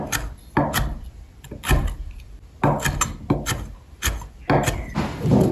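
Chef's knife chopping soft pickled jalapeño slices on a wooden cutting board: irregular knocks of the blade on the wood, roughly two a second.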